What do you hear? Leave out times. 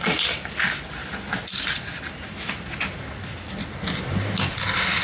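Hands handling a strip of gold foil heat-wrap tape with its paper backing, and a snap-off utility knife, on a cardboard-covered bench: scattered sharp clicks and crinkling rustles.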